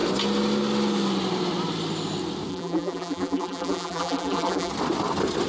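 Jeep Wrangler YJ engine running under load as it crawls up a rock ledge. A steady drone for the first couple of seconds sags slightly in pitch and fades, then scattered short knocks and crunches follow.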